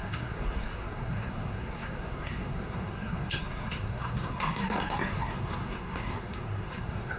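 A metal spoon clinking and scraping against a small steel bowl as a child eats, with faint chewing in between. A quick run of clinks about four to five seconds in is the loudest part.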